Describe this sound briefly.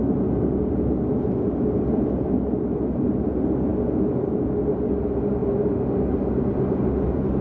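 Cabin noise of a Bombardier Q400 on its landing roll: the turboprops' steady propeller drone over the rumble of the aircraft rolling on the runway.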